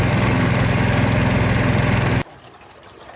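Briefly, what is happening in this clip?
Boat engine running steadily at a constant speed.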